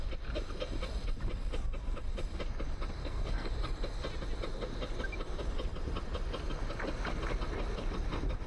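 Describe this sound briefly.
A 15-inch-gauge miniature steam locomotive and its train running along the track, its wheels clicking over the rail joints.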